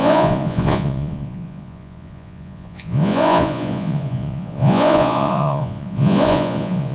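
Ferrari F8 Tributo's twin-turbocharged 3.9 L V8, through a titanium iPE exhaust, being blipped five times. Each rev rises and falls in pitch: one just after the start, then four more, a bit over a second apart, from about two and a half seconds in.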